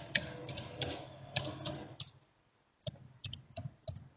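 Computer keyboard typing: a quick run of key clicks, a pause of nearly a second about two seconds in, then a second run of keystrokes, as a username and then a password are entered.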